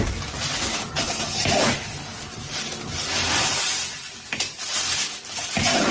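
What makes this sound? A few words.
plastic bag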